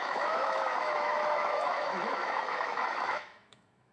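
Sound of an old TV clip playing on a phone: a voice over a dense, noisy wash, cutting off suddenly about three and a half seconds in.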